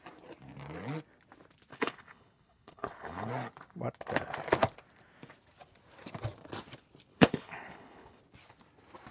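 Large cardboard shipping boxes being handled and opened: cardboard scraping and rustling with a few sharp knocks, the loudest about seven seconds in. A man's brief muttering comes twice in the first half.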